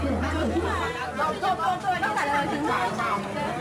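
Overlapping chatter of several people talking, with a low steady hum that stops about a second in.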